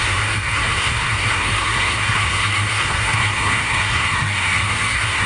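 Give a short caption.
Steady road noise of a car on the move: an even hiss over a low hum, with no change in pitch or level.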